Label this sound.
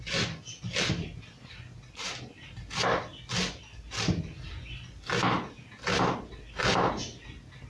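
knife chopping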